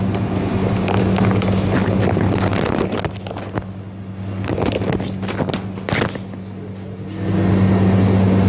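A clip-on microphone being handled and laid on a steel worktop: three clusters of sharp knocks and rustles. Under them runs a steady low electrical hum, which drops out while the mic is being handled and returns near the end.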